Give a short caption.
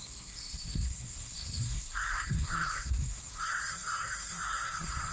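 Rural outdoor ambience: small birds chirping throughout over a steady high-pitched hiss.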